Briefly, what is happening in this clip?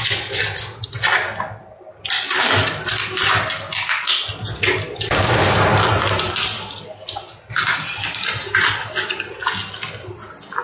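Aluminium foil crinkling and crackling as it is trimmed with scissors and pressed into a small cup shape.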